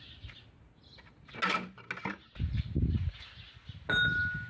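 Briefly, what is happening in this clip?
Wrench and metal parts clinking and knocking in irregular sharp strikes while the engine's cooling fan and its viscous fan clutch are worked loose and lifted out.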